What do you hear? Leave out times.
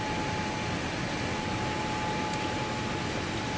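Steady cabin noise inside a Boeing 787 Dreamliner on approach with flaps extended: an even rush of air and engine noise with a steady whine above it.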